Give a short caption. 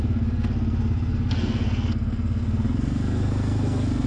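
2004 Suzuki Eiger 400 ATV's single-cylinder four-stroke engine running while it pushes snow with a front plow blade.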